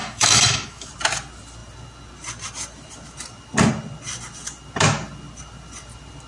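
Tomatoes being handled and dropped into the plastic bowl of a food processor: about five short knocks and rustles, the loudest about half a second in. The motor is not running.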